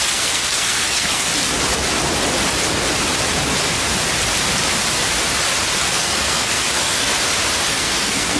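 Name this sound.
rain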